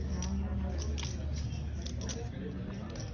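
Playing cards being flipped, tossed and squeezed on a felt table, making small scattered clicks and rustles over a steady low room hum and faint background voices.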